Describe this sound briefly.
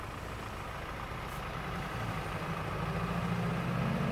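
A vehicle engine idling.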